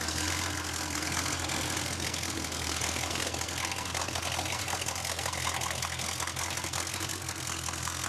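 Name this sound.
car engine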